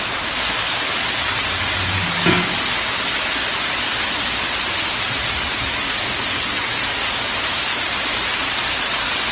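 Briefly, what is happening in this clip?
Small waterfall splashing down a stacked-rock wall, a steady rushing hiss of falling water. Three brief knocks stand out.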